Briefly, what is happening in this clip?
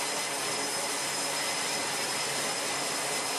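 F/A-18 Super Hornet jet engines running steadily: a loud, constant rushing noise with a thin high whine over it that neither rises nor falls.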